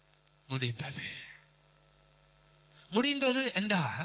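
Steady electrical mains hum from the microphone and sound system, a low hum of several steady tones that runs through the pauses, under two short bursts of a man speaking into a handheld microphone.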